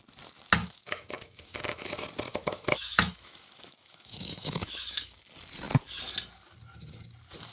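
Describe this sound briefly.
Irregular scratching, scraping and rustling from painting work, a brush or tool worked across a surface, with many sharp clicks.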